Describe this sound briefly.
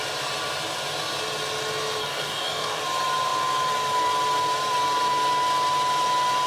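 Mantis 6010 crawler crane's engine and hydraulic drive running steadily, heard from inside the operator's cab, with a steady high-pitched whine over the machine noise, as the crane tracks onto a lowboy trailer.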